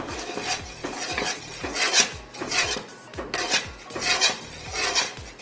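Metal spoon stirring thick cheese grits in a large metal stockpot, scraping the bottom and sides in quick, even strokes about three a second. The continual stirring keeps the cheese from sticking and burning on the bottom of the pot.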